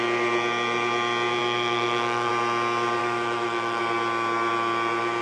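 Craftsman handheld gas leaf blower's two-stroke engine and fan running steadily at an even pitch on a test run after a new carburetor and fuel lines were fitted, showing the repair has it running again.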